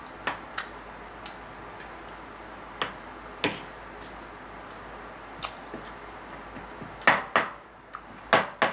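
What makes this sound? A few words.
cutlery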